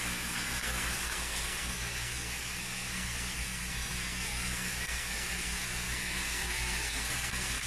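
A steady low mechanical hum with an even hiss behind it, and a few light clicks about a second in and again near the end.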